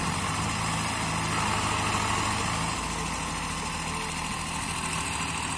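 Swaraj 855 tractor diesel engines running steadily, the beat of the engine shifting slightly a little over two and a half seconds in.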